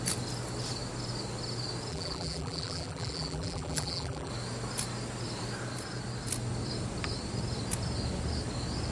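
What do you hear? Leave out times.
Insects chirping in a steady, even rhythm of high-pitched pulses.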